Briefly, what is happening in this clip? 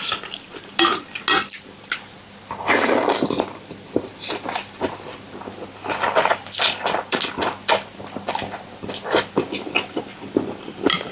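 Utensils tossing and mixing a spicy instant-noodle salad in a bowl: irregular clinks and scrapes against the bowl, with soft wet stirring between them.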